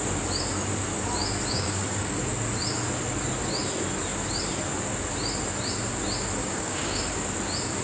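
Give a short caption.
Outdoor nature ambience: a steady high insect drone like crickets.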